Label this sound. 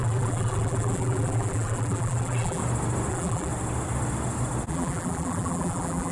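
cricket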